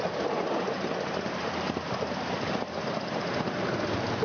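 Miniature railway carriages running along the track, wheels rattling and clattering steadily beneath a carriage-load of passengers. Near the end a locomotive horn toots.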